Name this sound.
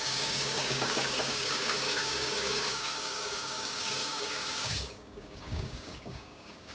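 water tap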